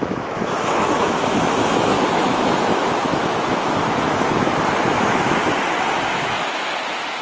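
Ocean surf washing up the beach, a steady rush of water that swells about a second in and fades near the end.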